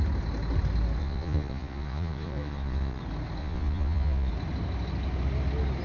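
Bus engine running, a steady low drone heard from inside the passenger cabin, with faint voices in the background.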